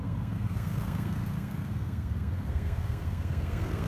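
Steady low rumble of wind on the microphone and road traffic, with motorcycles and cars nearby, heard from a moving rider. A short knock near the end.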